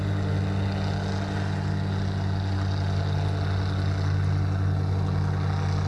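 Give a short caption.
A sailboat's inboard engine running steadily under way, an even, deep hum that holds the same pitch throughout.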